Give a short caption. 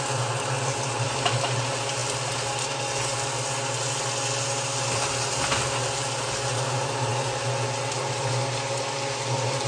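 A steady machine hum with several fixed tones.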